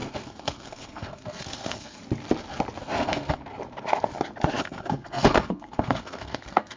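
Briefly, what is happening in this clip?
Plastic wrapping crinkling and tearing as a sealed box of trading-card packs is unwrapped and opened, with foil packs rustling and cardboard knocking. The crinkling comes in bursts.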